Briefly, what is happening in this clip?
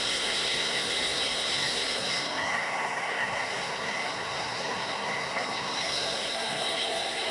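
Handheld hair dryer switched on and blowing steadily to dry lace glue along the hairline, with a thin steady whine over the rush of air.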